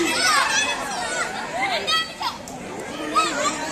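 Children's voices shouting and calling, many short overlapping calls at a low, distant level, with one brief higher-pitched shout about two seconds in.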